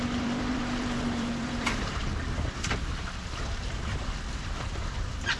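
Fishing boat's motor running at trolling speed, with wind noise on the microphone. A steady hum runs through the first two seconds, a couple of sharp clicks follow, and a short higher sound comes near the end.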